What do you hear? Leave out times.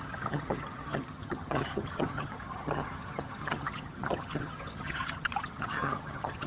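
Sea water slapping and splashing against a kayak's hull on choppy water, with many irregular small splashes and knocks.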